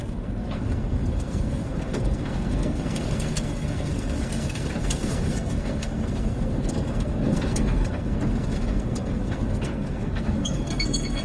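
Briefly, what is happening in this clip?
Vehicle driving, heard from inside the cabin: a steady low rumble of engine and road noise.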